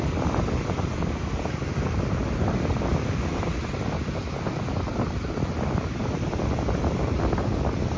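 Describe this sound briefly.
Ocean surf washing on a beach, heard as a steady rushing noise, with wind buffeting the microphone.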